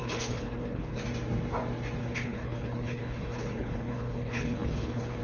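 A Manx cat meows twice: a short, faint falling meow just after the start and a louder falling meow near the end. Under the meows runs the steady hum of a laundry machine.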